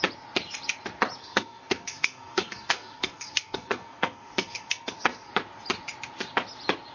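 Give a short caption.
Body percussion.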